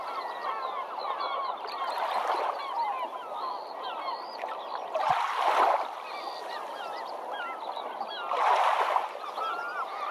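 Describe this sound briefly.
Many birds calling at once, a dense chatter of short overlapping calls.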